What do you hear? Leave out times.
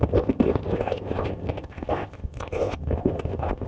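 Close-miked wet chewing, lip-smacking and slurping of saucy noodles and dumplings: a dense run of small sticky clicks and squelches.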